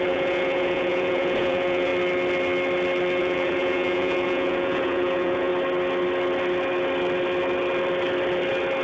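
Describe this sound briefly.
Atlas Copco Boltec rock-bolting rig running steadily: a loud, even machine drone with several fixed tones that hold a constant pitch, with no revving or stopping.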